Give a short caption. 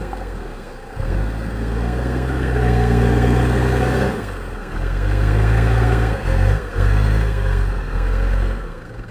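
Mitsubishi Fuso dump truck's diesel engine working through deep mud, the revs climbing and falling away several times as the throttle is pushed and eased.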